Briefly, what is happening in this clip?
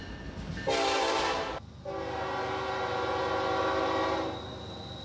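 Diesel freight locomotive's multi-chime air horn blowing the grade-crossing signal, two long blasts, a short one and a long one, as the train approaches.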